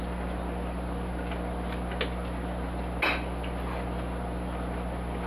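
Steady low room hum with a faint high-pitched whine, broken by a small tick about one and a half seconds in and one sharp click a second later.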